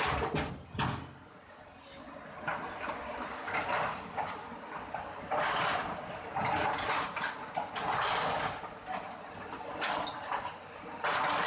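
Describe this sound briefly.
Hydraulic excavator digging in rock and soil: the bucket scrapes and drags through the ground, with irregular surges of rushing, clattering earth and stones, over a steady engine hum.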